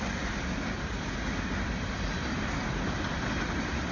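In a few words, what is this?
train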